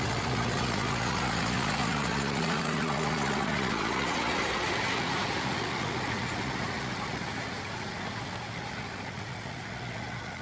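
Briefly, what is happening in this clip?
Mahindra Yuvo 585 tractor's diesel engine running steadily under load as it drives a rotavator through wet paddy mud.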